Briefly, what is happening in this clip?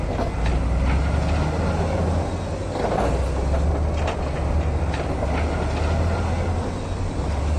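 Heavy diesel engines of dump trucks and a bulldozer at work, a low engine drone that rises and falls as the machines load and ease off.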